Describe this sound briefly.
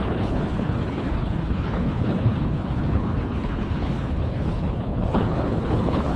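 Ocean surf breaking and washing on a sandy beach, mixed with wind buffeting the microphone.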